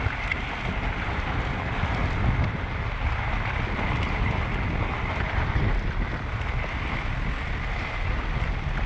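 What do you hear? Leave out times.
Steady wind noise on the microphone of a riding fat-tyre e-bike, with the low rumble of its tyres rolling over packed snow.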